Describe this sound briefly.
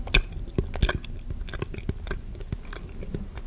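Wet, spitty mouth sounds made right at the microphone.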